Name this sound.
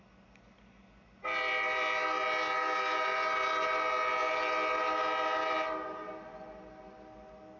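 train horn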